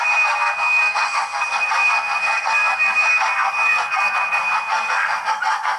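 DCC sound decoder in an HO scale Bachmann Spectrum 4-4-0 steam locomotive model playing rapid, rhythmic steam exhaust chuffs through its tiny speaker, thin with no bass. A thin steady high whine runs over the chuffing and stops a little before the end.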